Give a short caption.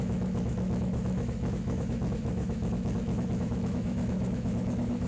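Suzuki GS500's air-cooled parallel-twin engine idling steadily after a cold start, loud through an open-ended SC Project aftermarket exhaust.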